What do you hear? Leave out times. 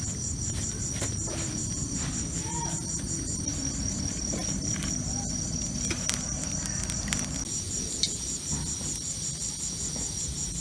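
Crickets trilling steadily in a high, fast-pulsing chorus, with scattered sharp clicks and snaps.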